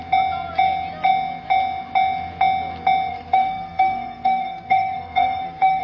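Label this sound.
crossing alarm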